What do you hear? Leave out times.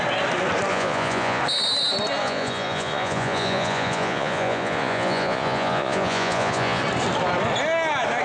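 Busy indoor volleyball hall: a continuous babble of many voices, with sneakers squeaking on the sports-court floor now and then and sharp slaps of volleyballs being struck and bouncing.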